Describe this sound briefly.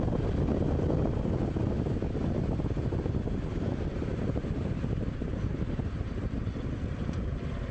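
Honda sidecar motorcycle running at speed on a motorway.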